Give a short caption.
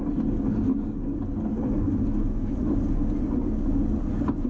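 Running noise of a JR East E257 series limited-express train at speed, heard inside the passenger car: a steady rumble of wheels on rail.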